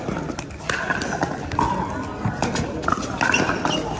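Pickleball rally: several sharp pops of paddles striking the hard plastic ball, unevenly spaced, with faint voices in the background.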